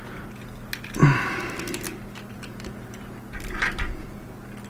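Small plastic LEGO bricks clicking and rattling faintly as they are picked from a loose pile and handled: a few scattered clicks and rustles about a second in, again a little before the end, and once more at the very end.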